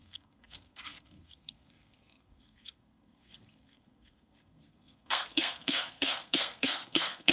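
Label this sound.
spray bottle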